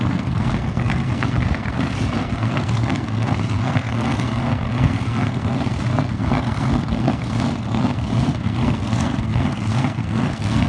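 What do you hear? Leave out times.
Drag racing car's engine idling loudly with a lumpy, evenly pulsing beat, holding steady without a full-throttle launch.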